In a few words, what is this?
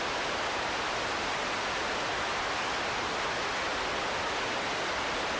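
static noise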